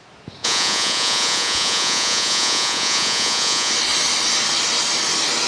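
Gas torch flame hissing steadily as it heats a cast-iron bearing housing and its shaft before babbitt is poured. The hiss starts suddenly under half a second in.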